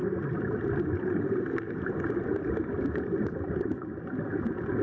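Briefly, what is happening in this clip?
Underwater noise picked up by a camera submerged in the sea during a scuba dive: a steady muffled rushing and gurgling of water, with many scattered small clicks.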